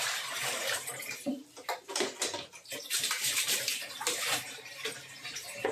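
Tap water running into a plastic tub at a kitchen sink, easing off about a second in. Water then sloshes, and the plastic tub knocks against the sink and counter as it is rinsed and set down.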